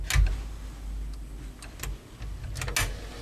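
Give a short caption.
TEAC A-103 cassette deck's mechanical transport keys being pressed and latching.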